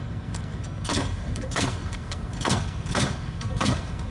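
Hammer blows on timber wall framing: five sharp strikes, a little over half a second apart, starting about a second in.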